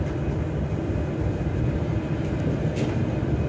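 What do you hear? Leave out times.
Steady low rumble of a moving passenger train heard from inside the coach.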